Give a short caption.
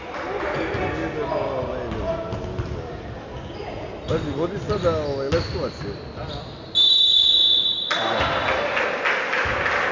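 Basketball game in a sports hall: the ball bouncing on the hardwood court amid players' and spectators' shouting, with a single referee's whistle blast.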